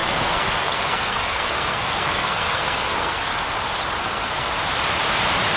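Steady outdoor background hiss, with a faint short high bird chirp three times, about two seconds apart.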